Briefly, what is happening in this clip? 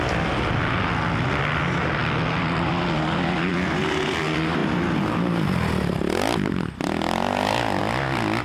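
Red Honda motocross bike's engine revving hard, its pitch climbing and dropping again and again as the rider twists the throttle and shifts through gears around the track, with a couple of sudden breaks in the sound.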